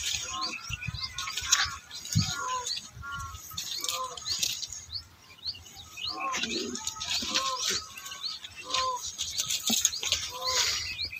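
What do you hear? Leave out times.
Small birds chirping: a stream of short rising chirps and repeated arched calls, with a couple of dull low thumps.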